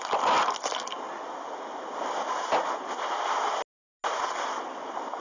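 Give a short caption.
Foley of mashing in a stone molcajete: gritty scraping and crunching broken by sharp cracks.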